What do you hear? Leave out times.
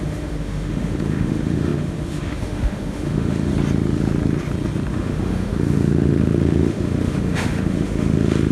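White Scottish Fold cat purring steadily while its cheek and chin are scratched. The low purr swells and fades with each breath and grows louder as it goes on, with a few faint clicks.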